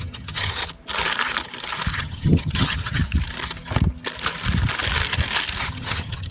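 Paper and plastic crinkling and rustling: a parchment Dutch oven liner and a cake-mix bag handled while dry cake mix is shaken out and spread by hand, with a few soft low bumps in the middle.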